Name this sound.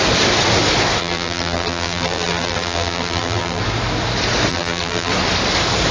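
wind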